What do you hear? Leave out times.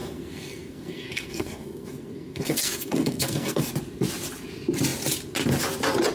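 A rigid cardboard gift box being unwrapped by hand: irregular taps, knocks and scrapes as the ribbon is pulled off and the lid and the paper inside are handled.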